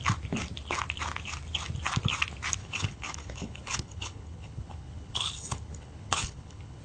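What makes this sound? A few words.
possum eating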